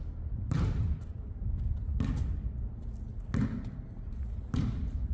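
A basketball bouncing on a hard outdoor court, four separate bounces about a second and a half apart, over a steady low rumble.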